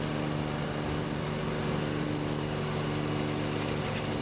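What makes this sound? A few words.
rock drill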